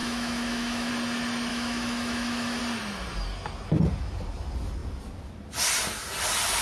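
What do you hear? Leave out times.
A heat gun runs with a steady hum.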